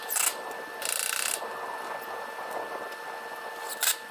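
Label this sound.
metal strapping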